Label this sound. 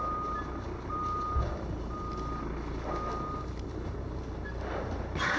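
reversing alarm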